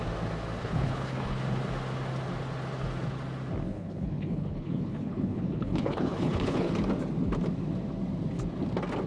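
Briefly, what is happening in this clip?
Heavy rain pelting a car's windshield and roof, heard from inside the cabin over the car's steady low hum.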